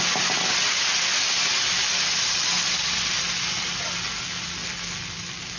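Thin rice batter for ghavan sizzling on a hot tawa greased with ghee, just after being poured. The sizzle is loudest at first and slowly dies down as the batter sets full of holes.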